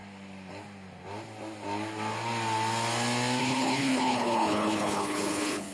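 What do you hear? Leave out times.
Fiat 126-based slalom race car's engine revving hard, its pitch rising and falling again and again as the car accelerates and lifts through the cone chicanes.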